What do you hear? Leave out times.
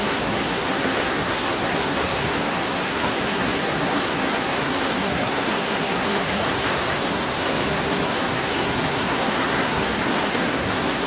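Shallow rocky river rushing steadily through rapids and small cascades of white water.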